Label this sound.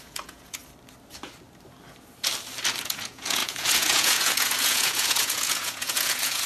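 wrapper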